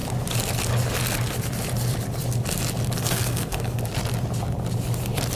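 Small plastic snack-size bag crinkling in gloved hands as it is handled, in soft scattered crinkles over a steady low hum.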